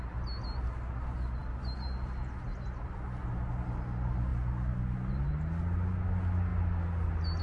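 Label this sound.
bird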